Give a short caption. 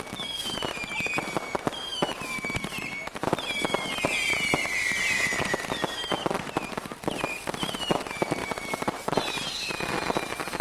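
Fireworks display.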